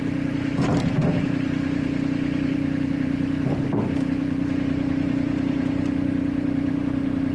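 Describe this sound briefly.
Tractor engine idling steadily.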